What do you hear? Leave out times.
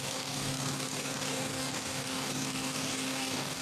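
Suzuki Esteem's 1.3-litre carburetted four-cylinder engine idling steadily, heard close up from a wireless microphone held over the engine bay.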